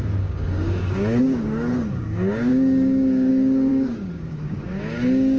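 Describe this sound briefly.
Two-stroke 800 cc engine of a 2016 Polaris RMK 800 snowmobile running under load in deep snow, revved up and down in a series of throttle blips.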